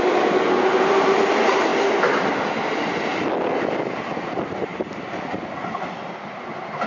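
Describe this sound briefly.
JR West 205 series electric train pulling away from the platform: its motor whine climbs steadily in pitch as it accelerates.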